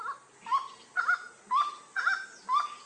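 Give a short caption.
Grey-cowled wood rails (Aramides cajaneus) calling: loud, rhythmic series of repeated rising notes, coming in three loud bouts with quieter calling between.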